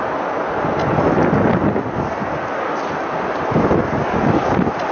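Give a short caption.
Wind buffeting the microphone in irregular gusts, over the steady distant noise of a Boeing 777-200LR's GE90 turbofan engines on final approach.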